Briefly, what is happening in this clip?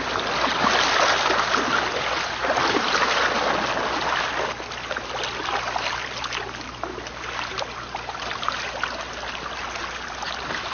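Water lapping and splashing as a fishing kayak is paddled across calm water.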